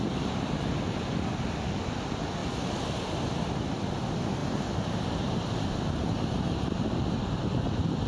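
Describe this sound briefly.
Wind blowing across the microphone, with the wash of waves breaking on a sandy shore underneath, steady and unbroken.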